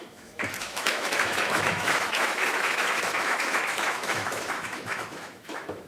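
Audience applauding. The applause starts about half a second in and dies away near the end.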